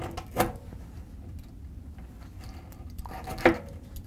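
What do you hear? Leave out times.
Razor blade cutting through a dryer drum's felt seal: a few short cutting strokes.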